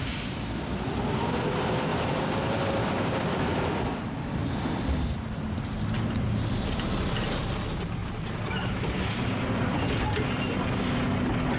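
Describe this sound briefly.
Automated side-loader garbage truck pulling up to the curb with its air brakes hissing. Its engine revs and the hydraulic arm whines steadily while it lifts and empties a wheeled trash cart with clanks and knocks.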